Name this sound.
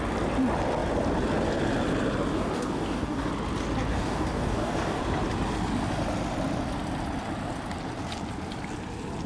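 bicycle riding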